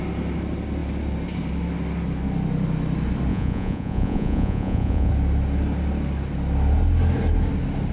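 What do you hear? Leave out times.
Porsche Boxster GTS engine idling and running at low revs as the car creeps into a parking space, echoing in an underground car park.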